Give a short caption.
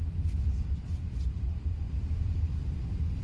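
Steady low rumble of cabin noise inside a four-engine Airbus A380 as it taxis, its engines and airframe heard from the passenger seat.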